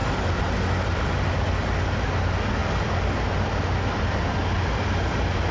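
Semi truck's diesel engine running with a steady low rumble as the tractor-trailer reverses slowly.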